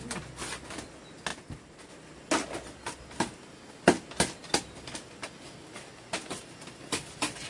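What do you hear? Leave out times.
A machete chopping and trimming a green bamboo pole: sharp knocks and clicks in irregular clusters.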